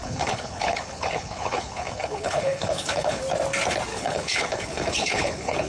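Hooves of several carriage horses clip-clopping on a paved road as horse-drawn wagons pass close by, a quick, uneven run of knocks.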